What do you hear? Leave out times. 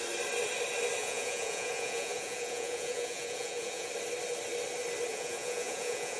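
Stainless steel corn mill grinder running steadily, its motor whirring with a constant grinding noise as dried corn kernels are milled into coarse grits.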